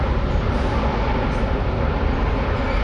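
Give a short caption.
Airbus A330-243's Rolls-Royce Trent 700 turbofans running as the airliner rolls along the runway: a steady, loud noise, heaviest in the deep low end.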